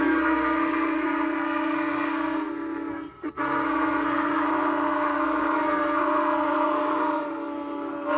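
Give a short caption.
Steam whistle of Strasburg Rail Road No. 89, a 2-6-0 steam locomotive, blowing several tones at once in long blasts with one short one between them, the long-long-short-long grade-crossing signal.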